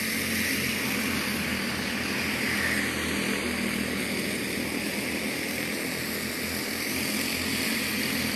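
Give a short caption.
A field of quarter midget race cars running at racing speed, their small single-cylinder engines making a steady buzz that swells slightly as cars pass.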